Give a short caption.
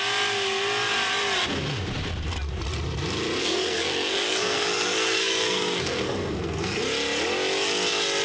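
Rock bouncer buggy engine revving hard in repeated rising and falling surges as the buggy claws up a muddy stepped rock wall.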